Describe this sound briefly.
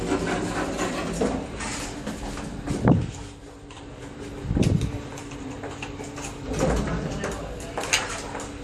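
A Nechushtan-Schindler hydraulic elevator at work.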